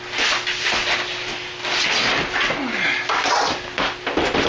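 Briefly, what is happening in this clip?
A cardboard shipping box being set down and a benchtop table saw lifted out of it: an irregular run of knocks, bumps and cardboard scraping.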